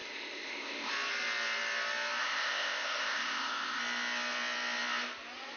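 Electrolux Ergorapido cordless stick vacuum running. About a second in, the BrushRollClean foot button is held down and a louder grinding sound joins as the brush roll's blade shreds the hair and thread wound round it. The grinding stops after about four seconds, leaving the vacuum's steady motor.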